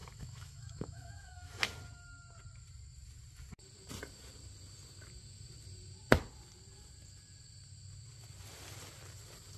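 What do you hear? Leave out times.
About six sharp single knocks or chops at irregular intervals, over a steady high-pitched insect drone, with a few faint clucks between them.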